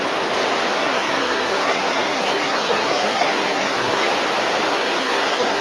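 Steady, unbroken rush of water from Sogi Falls and the rapids below it.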